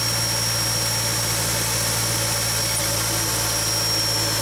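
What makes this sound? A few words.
car engine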